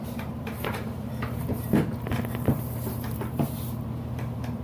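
Soft wet squelches and squishes of sticky gelatin slime being squeezed and kneaded by hand in a glass bowl, a few irregular ones with the loudest about one and a half seconds in, over a steady low hum.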